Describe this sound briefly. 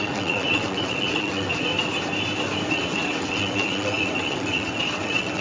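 A piece of fruit scraped by hand against a metal box grater, in repeated strokes. Over it runs a steady, high-pitched, fluttering drone that lasts the whole time.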